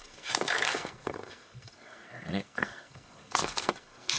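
Handling noise from a Sony Handycam camcorder as a microSD card is pushed into its slot and the camera is moved: scattered clicks and brief rubbing scrapes.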